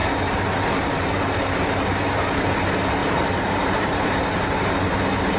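Diesel engine of Hastings diesel-electric multiple unit 1001 idling steadily at a standstill, a constant drone with a low hum.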